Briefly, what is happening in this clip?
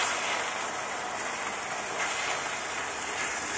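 Minced meat sizzling as it fries in a stainless steel pan while it is stirred with a wooden spoon.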